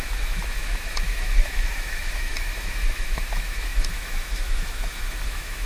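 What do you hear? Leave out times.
Wind buffeting the microphone as an unsteady low rumble, over the steady rush of a river running alongside, with a few faint scattered clicks.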